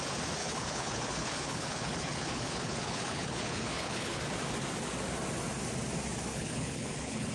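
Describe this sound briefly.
River waterfall rushing and splashing down through a rocky gorge.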